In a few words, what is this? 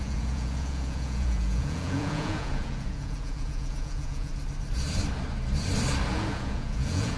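car engine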